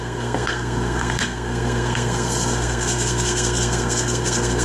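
A few sharp clicks as the flip cap of a plastic salt shaker is worked, then salt being shaken out in a fast, fine rattle.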